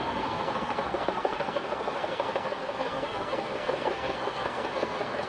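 Shantui crawler bulldozer at work, a steady dense clatter of its steel tracks over the running diesel engine.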